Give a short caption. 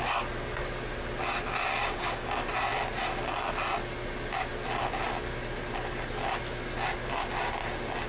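Pointed steel dip-pen nib scratching across paper in short, uneven strokes while writing calligraphy letters, over a faint steady hum.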